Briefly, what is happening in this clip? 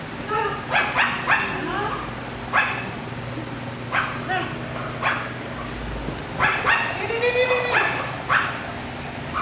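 A small dog barking again and again in short, high-pitched barks, often in quick runs of two or three.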